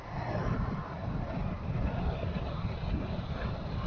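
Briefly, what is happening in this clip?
Steady low rumble of a car driving: road and engine noise.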